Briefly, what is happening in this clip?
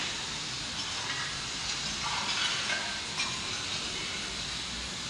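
Steady hiss of background noise with scattered light clicks and knocks.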